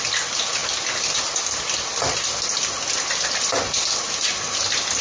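Battered chicken breast pieces sizzling and crackling in hot sunflower oil in a frying pan, a steady hiss full of tiny pops. Twice, about two and three and a half seconds in, the metal fork turning the pieces clinks lightly against the pan.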